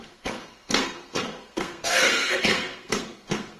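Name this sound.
footsteps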